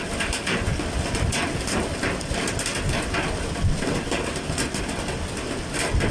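Rain during a thunderstorm, with drops tapping irregularly close by over a faint hiss; one tap a little past three and a half seconds in stands out.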